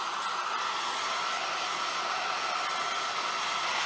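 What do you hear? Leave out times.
Hair dryer blowing steadily: a constant airy hiss with a faint steady whine in it.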